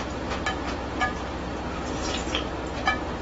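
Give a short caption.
Utensils clinking lightly against dishes: five or six small clinks, each with a brief ring.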